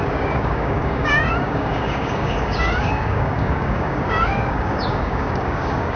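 A white-and-tabby street cat meowing: about five short, high meows, roughly one every second and a half.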